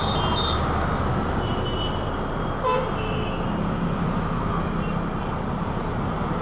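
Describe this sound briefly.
Steady city road traffic: engines running and tyre noise, with vehicle horns tooting now and then.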